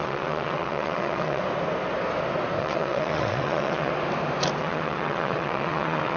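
Steady mechanical drone with a low hum running throughout, and one short sharp click about four seconds in.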